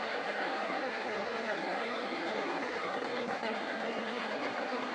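Electric olive-scoring machine running steadily. From about three seconds in, green olives rattle inside it.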